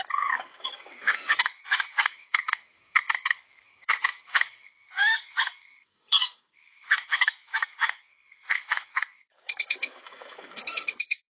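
Common moorhen fighting calls: loud, short, sharp notes, many in twos and threes, over a steady high-pitched tone. About nine and a half seconds in, the notes give way to a fast run of clicky notes.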